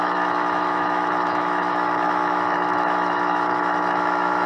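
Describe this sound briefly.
A few clicks as the lid of a countertop vacuum sealer is pressed shut.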